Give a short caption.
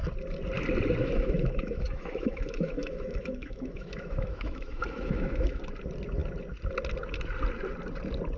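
Water sounds picked up by a camera held underwater: muffled sloshing and gurgling over a steady hum, with scattered sharp clicks.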